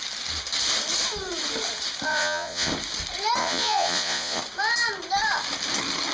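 Wrapping paper rustling and tearing as a large boxed present is unwrapped, with a young child's high-pitched excited calls and squeals several times over it.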